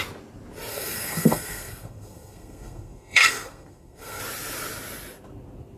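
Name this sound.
dumbbells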